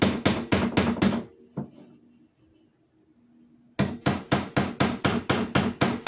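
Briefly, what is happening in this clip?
Rapid tapping of metal on metal.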